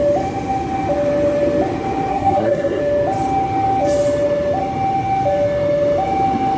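Railway level-crossing warning signal sounding its alternating two-tone chime, high then low, each tone about three-quarters of a second, over the rumble of an ex-Tokyo Metro 6000-series electric commuter train rolling past close by.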